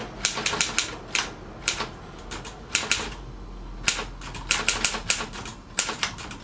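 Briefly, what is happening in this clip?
Keys being typed on.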